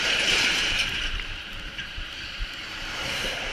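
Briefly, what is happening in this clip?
Wind buffeting the microphone of a camera on a moving mountain bike.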